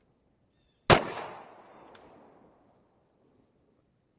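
A single 9mm pistol shot from a CZ Shadow 2 fired in single action, about a second in, its report echoing and fading over about a second and a half.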